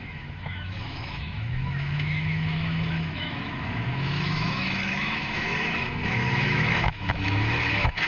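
Demolition derby car's engine revving up and down repeatedly as the car is driven hard, heard from inside the cabin.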